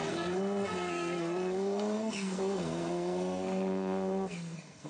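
Rally car engine running at high revs under load, its pitch dipping and climbing again with each gear change, with two short high squeals. About four and a half seconds in the engine note drops away and the sound gets quieter.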